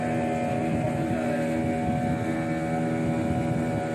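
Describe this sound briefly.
Motorboat engine running at a steady cruising speed, a constant drone over the rush and slap of choppy water against the hull.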